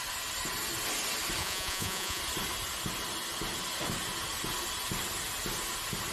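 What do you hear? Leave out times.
Steam locomotive standing at the platform with a steady hiss of steam.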